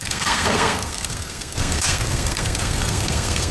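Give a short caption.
Firewood crackling as it burns in a camping tent stove.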